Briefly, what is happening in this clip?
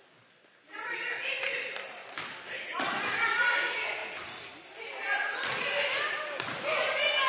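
A basketball bouncing on a hardwood gym floor amid indistinct shouting from players and onlookers in a large gymnasium.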